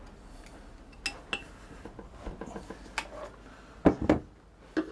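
Sharp metal clinks and knocks as a lapped poppet valve is drawn out of the diesel's cylinder head and handled for inspection. A handful of separate strikes, the loudest two close together about four seconds in.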